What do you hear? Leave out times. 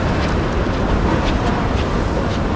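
City street traffic noise.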